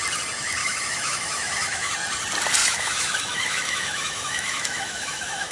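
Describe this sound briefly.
Spinning reel cranked steadily on the retrieve, a whirring whine that wavers with each turn of the handle, starting just after a cast.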